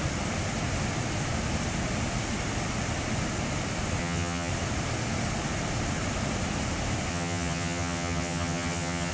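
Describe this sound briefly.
Water rushing over the boulders of stream rapids: a steady roar of white water.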